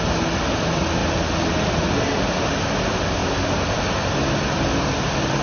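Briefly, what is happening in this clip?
Waterfall in flood: a heavy flow of muddy water pouring over a rock ledge and crashing onto boulders, a steady, even rush of water noise.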